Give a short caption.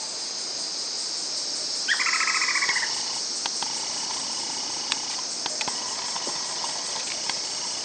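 Lineated woodpeckers calling.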